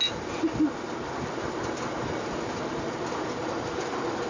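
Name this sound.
mallet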